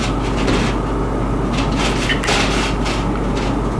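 Thin clear plastic tray scraping and crackling on a tabletop as a cat paws at it, in a few short bursts with a sharper clatter about two and a half seconds in.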